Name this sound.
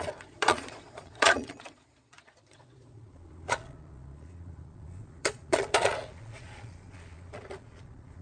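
transfer switch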